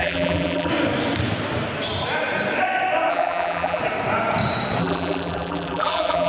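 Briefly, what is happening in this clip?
Basketball game in a large sports hall: a basketball bouncing on the hardwood floor, sneakers squeaking as players run and cut, and players' voices calling out, all echoing in the hall.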